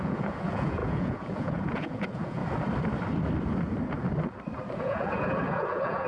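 Wind buffeting the microphone of a camera mounted outside a moving car, over road and engine noise. A rising engine note comes in near the end.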